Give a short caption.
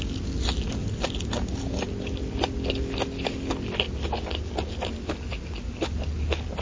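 Close-miked chewing and crunching: a mouthful of rice, omelette, sambal matah and raw leafy greens being bitten and chewed.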